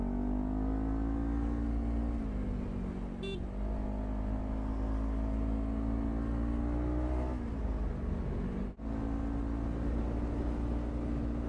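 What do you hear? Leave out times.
Sport motorcycle with a Yoshimura aftermarket exhaust accelerating through the gears. The engine note climbs.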